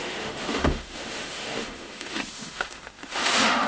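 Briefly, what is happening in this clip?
Soapy bath sponges squeezed again and again by rubber-gloved hands.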